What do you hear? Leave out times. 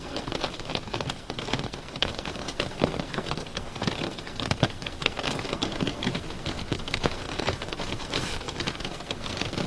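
Heavy rain pouring steadily as a dense hiss.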